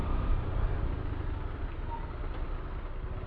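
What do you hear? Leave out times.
Motorcycle riding through traffic: a steady rush of wind and road noise on the microphone, with the bike's engine running underneath. It swells and eases slightly as the bike edges past a large lorry.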